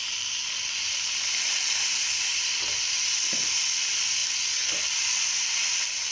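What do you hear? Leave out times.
Marinated chicken pieces sizzling as they fry in hot oil with sliced onions in a pan.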